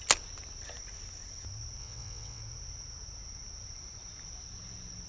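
A steady high insect drone, like crickets, runs throughout. One sharp click about a third of a second in comes from the spinning reel being handled for a cast.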